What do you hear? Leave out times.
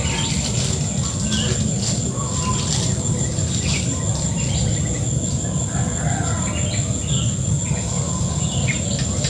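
Swamp-forest ambience: many small birds chirping in short calls, over a steady high-pitched insect drone and a low rumble.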